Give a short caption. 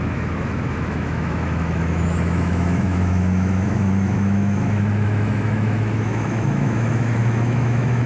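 Dodge Neon SRT-4's turbocharged 2.4-litre four-cylinder pulling under acceleration, heard from inside the cabin.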